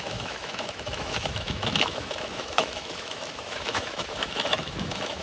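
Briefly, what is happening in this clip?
Wheelchair rolling over a dirt track strewn with dry leaves: irregular crunching and rattling clicks from the wheels and frame.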